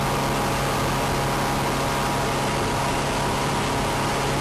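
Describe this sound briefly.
Motorboat engine running steadily at speed while towing a water skier, very loud, with a constant rush of noise over it.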